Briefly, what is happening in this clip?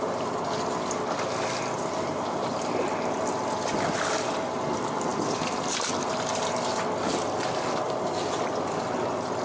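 Steady hum of a fishing boat's machinery, with water trickling and splashing, and a few sharp knocks from handling rod and tackle at the rail.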